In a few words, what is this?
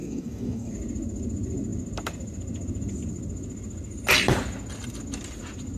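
bow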